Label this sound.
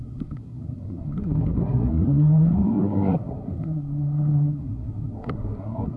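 car exhaust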